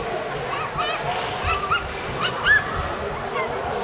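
Several short, high-pitched shouts from players echoing in an indoor ice rink over background voices, the loudest a rising call near the end.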